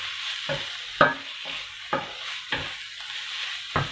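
Wooden spatula stirring sliced onions and tomatoes frying in oil and spices in a pan. A light frying sizzle runs under about six uneven knocks and scrapes of the spatula against the pan, the sharpest about a second in.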